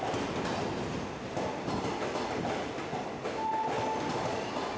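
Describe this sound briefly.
Electric-locomotive-hauled passenger train pulling in alongside the platform.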